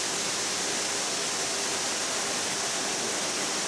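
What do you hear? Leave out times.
Fukuroda Falls, a wide multi-tiered waterfall spilling over a broad rock face, making a steady, unbroken rush of falling water.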